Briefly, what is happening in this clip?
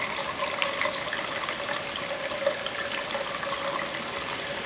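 Thin stream of tap water running from a bathroom faucet into the sink, with small irregular splashes and drips as a cat laps at the falling stream. Faint and steady throughout.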